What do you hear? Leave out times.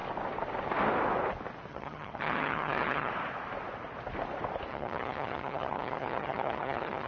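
Gunfire in a western fight scene: many shots, some in quick succession, over a continuous rushing din.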